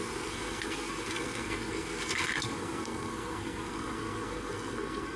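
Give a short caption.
Silver jewellery being cleaned in a foil-lined container with baking soda.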